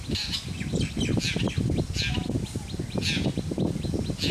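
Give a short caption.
Wild birds calling.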